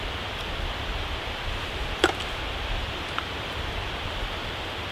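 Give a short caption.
Steady outdoor hiss.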